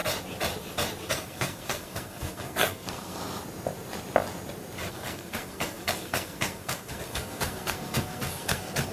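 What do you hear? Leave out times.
Chef's knife chopping lime peel into fine julienne on a plastic chopping board.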